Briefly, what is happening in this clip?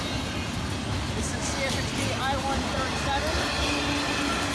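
Double-stack intermodal freight train passing close by at speed.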